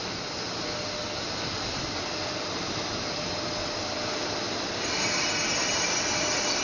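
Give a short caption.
Freight train hauled by a JR EF66 DC electric locomotive moving slowly, with steady running noise and a hum.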